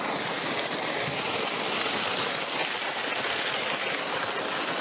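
Loud, steady rush of flowing water, which cuts off suddenly near the end.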